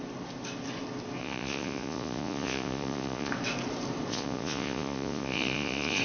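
Hands kneading a soft, sticky cheese dough in a glass bowl while flour is worked in: soft, irregular squishing and patting, over a steady low hum.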